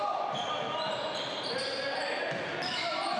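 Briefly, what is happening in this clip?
Live basketball game sounds in a gym: a ball bouncing on the hardwood court, repeated sharp impacts from play, and players' and spectators' voices calling out, all echoing in the hall.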